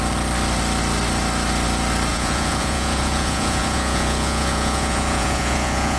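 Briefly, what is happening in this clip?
Petrol string-trimmer engine, a small two-stroke, running steadily while it drives a 12 V car alternator as a homemade generator.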